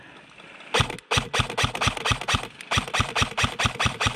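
Airsoft rifle firing a rapid string of about twenty shots, roughly six a second, each a sharp crack with a low thump. It starts about a second in and stops shortly before the end.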